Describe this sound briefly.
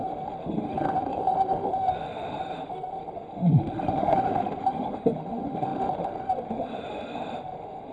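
Scuba diver breathing through a regulator underwater: a hiss on each inhale.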